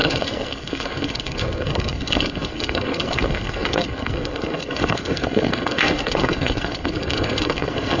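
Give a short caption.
Mountain bike ridden over a rocky singletrack trail: a steady noise of tyres running over stones and dirt, with the bike rattling and frequent sharp knocks as the wheels strike rocks.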